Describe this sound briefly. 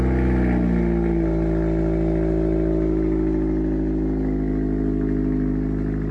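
Cold start of a 10th-generation Honda Civic Si's 1.5-litre turbo four-cylinder, running through a catless downpipe, front pipe and race catback exhaust. The engine starts up suddenly and settles into a loud, steady high idle.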